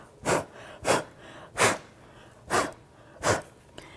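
A woman blowing five short, sharp puffs of breath onto wet watercolour paint on a journal page, pushing the paint into spreading streaks.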